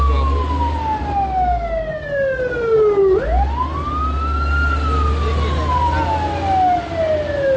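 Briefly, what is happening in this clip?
Fire truck siren wailing, heard from inside the cab with engine and road rumble underneath.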